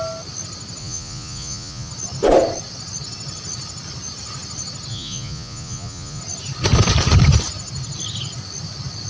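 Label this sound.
crickets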